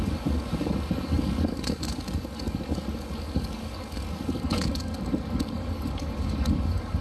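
Bicycle riding over brick paving, heard through the phone camera's microphone as a fluctuating low rumble of wind buffeting and tyre noise, with a few sharp rattles or clicks from the bike, the sharpest about four and a half seconds in.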